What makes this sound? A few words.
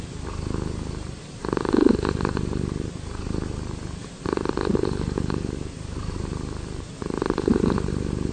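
cat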